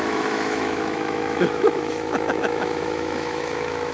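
Four-stroke 16 HP Briggs & Stratton engine of a paraglider trike buggy droning steadily in flight, held at constant power, with a few light clicks about halfway.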